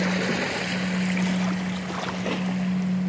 Smooth sound of the sea on the Zwartepolder beach.